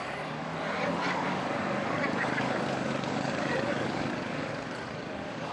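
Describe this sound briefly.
A motorcycle passing close by on the road.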